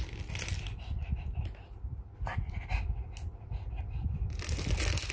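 Plastic snack bag crinkling in two bursts, one near the start and a longer one near the end, with a few sharp clicks in between. Through it a Shih Tzu pants excitedly, keyed up by the sound of the treat bag.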